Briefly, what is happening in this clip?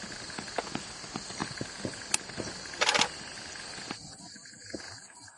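Outdoor ambience of steadily chirping insects.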